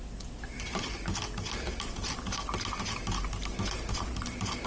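A spoon stirring in a plastic cup, making quick, irregular clicks and taps against the cup's sides, starting about a second in, as sodium hydroxide is mixed into the iron chloride solution to precipitate magnetite.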